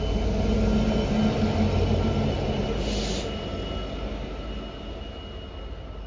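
Class 66 diesel-electric freight locomotive passing, its two-stroke V12 diesel running with a steady hum that fades as it moves away. A brief high hiss about three seconds in.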